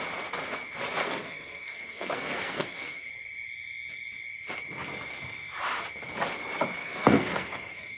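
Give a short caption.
Rustling and handling of a camouflage dome tent and its plastic groundsheet as it is set up, with a few sharp knocks, over a steady high-pitched whine.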